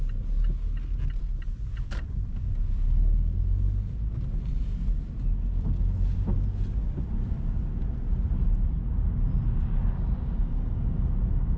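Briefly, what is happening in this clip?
Car driving, a steady low rumble of engine and road noise.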